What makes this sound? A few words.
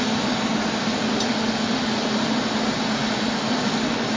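welding arc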